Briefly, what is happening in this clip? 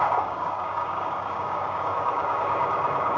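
Recorded sound of a diesel locomotive's auxiliary diesel engine running steadily, played as a sound-decoder function through the small loudspeaker of a Trix H0 V140 model.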